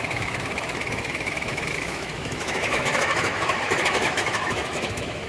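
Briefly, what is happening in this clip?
5-inch-gauge live-steam model of an LNER B2 two-cylinder 4-6-0 locomotive running under way, heard close behind its tender: steady rapid chuffing from the exhaust with the wheels running over the rails.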